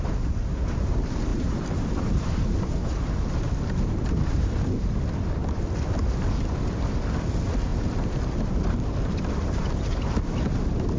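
Steady wind noise on the microphone over the rush and splash of water under a windsurf board sailing on a wave.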